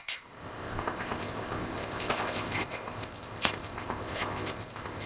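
Vintage coin-operated rocking horse ride taking a 20-cent coin and starting up: a few clicks at the start, then its drive mechanism running with a steady noise and irregular clicks as the horse rocks back and forth.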